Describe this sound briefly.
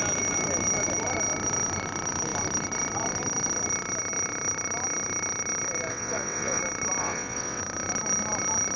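Steady hiss of a fire hose nozzle spraying water over a firefighter in turnout gear for gross decontamination, over a steady mechanical drone with a thin high whine.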